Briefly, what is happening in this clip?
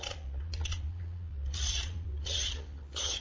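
Ratchet wrench with a spark plug socket on an extension clicking as it backs a spark plug out of a mower engine.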